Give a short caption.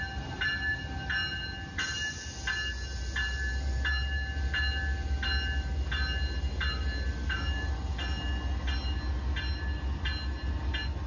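An Amtrak GE P42DC diesel locomotive arriving slowly at a station platform, its engine a deep steady rumble that grows as it draws alongside.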